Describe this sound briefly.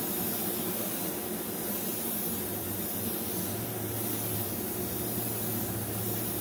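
Hobby paint spray booth exhaust fan running: a steady rush of air over a low motor hum.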